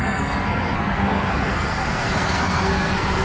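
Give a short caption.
Outdoor ambient noise.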